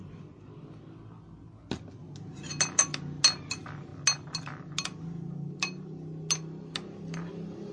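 Metal spoon stirring in a glass bowl, clinking against the glass about a dozen times at an uneven pace, starting about one and a half seconds in. A steady low hum runs underneath.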